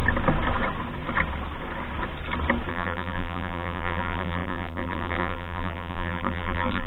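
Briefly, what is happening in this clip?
Paddle strokes in calm water, with dripping and small splashes against a Hornbeck pack canoe's hull. Irregular soft clicks and ticks over a steady low rumble.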